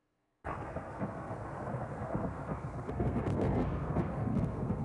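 Thunderstorm: thunder rumbling with rain, starting abruptly about half a second in after a moment of silence and growing louder from about three seconds in, with scattered sharp crackles.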